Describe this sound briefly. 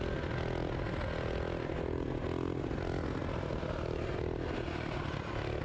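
Mini bike engine running while being ridden, its pitch rising and falling as the throttle opens and closes.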